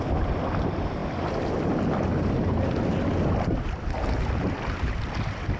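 Seawater sloshing and splashing right at a GoPro held at the sea surface, with wind buffeting its microphone.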